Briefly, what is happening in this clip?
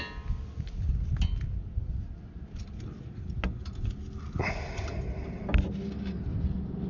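Scattered metallic clinks and light rattles as a removed brake caliper and its pads are handled and hung from a zip tie, over a low steady rumble.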